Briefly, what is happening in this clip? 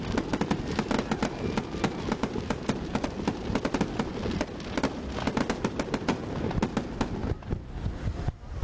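Aerial fireworks display: a rapid, nearly unbroken run of sharp bangs and crackles from shells bursting and comets rising.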